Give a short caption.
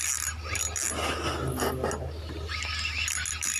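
Small ultralight spinning reel being cranked, its gears whirring and clicking in uneven spurts as line is wound in on a hooked fish.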